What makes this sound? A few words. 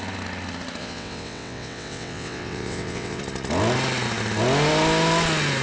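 brush cutter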